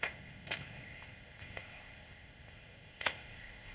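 A few sharp clicks and light ticks as a small cardboard product box is handled and its plastic wrap is worked open with a pointed tool. The loudest click comes under a second in, and another about three seconds in.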